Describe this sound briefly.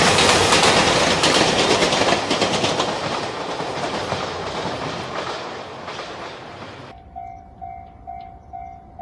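A passing train's noise fades away.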